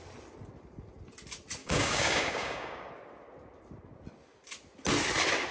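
Two gunshots about three seconds apart, each followed by a long echoing tail, with a few faint clicks before each.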